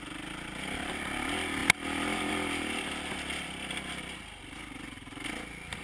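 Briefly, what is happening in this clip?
Dirt bike engine running as the bike is ridden over rough ground.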